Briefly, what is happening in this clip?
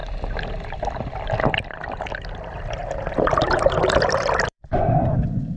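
Underwater camera audio: scattered clicks over a low rumble.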